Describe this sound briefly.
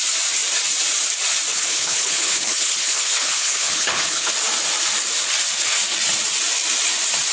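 Marinated beef strips sizzling in a hot wok with a steady hiss, while a spatula stirs and scrapes them about.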